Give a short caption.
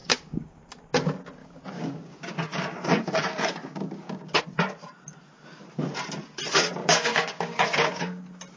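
Scrap being handled by hand: aluminium foil pie plates and plastic jugs crinkling, rustling and clattering in irregular bursts.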